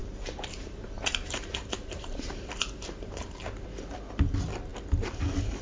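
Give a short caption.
Close-miked chewing and wet lip-smacking of biryani rice and meat eaten by hand, with irregular sharp mouth clicks. A faint steady hum runs underneath.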